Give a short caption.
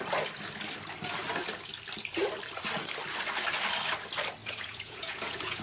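Water running from a hose into a plastic basin while dishes are washed by hand, with splashing and the clink and knock of dishes and metal bowls against each other and the basin.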